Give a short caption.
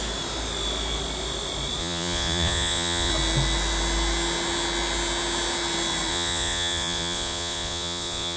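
A sewing-machine universal motor running unloaded on DC from a bench power supply, giving a steady whine.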